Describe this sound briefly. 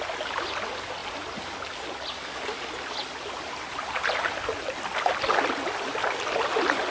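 Stream water sloshing and splashing in small, irregular splashes around a man wading chest-deep as he works a fishing net against the bank.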